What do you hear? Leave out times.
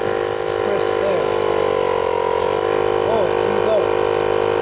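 Electric air compressor running with a steady, even hum.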